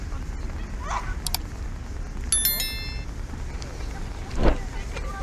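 Outdoor ambience on a busy foot and cycle path: a steady low rumble with faint passing voices. A bicycle bell rings about two and a half seconds in, and a short, loud bump comes near the end.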